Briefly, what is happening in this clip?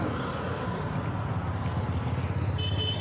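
Passing road traffic.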